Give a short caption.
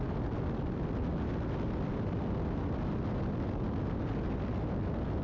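Steady wind and road rush at highway speed, buffeting a camera mounted on the outside of a moving vehicle; the noise holds even throughout with no distinct engine note.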